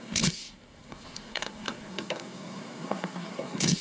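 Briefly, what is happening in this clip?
Ridgid pneumatic 18-gauge brad nailer firing brads into the corners of a pine trim frame: about six sharp shots at irregular intervals, with light clicks of handling between them.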